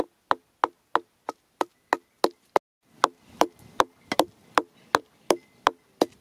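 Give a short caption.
Wooden pestle pounding dried chillies and garlic in a wooden mortar.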